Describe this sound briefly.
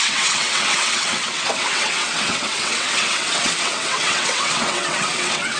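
Electric drum concrete mixer running, with concrete and gravel churning and rattling in the turning drum over a steady motor hum.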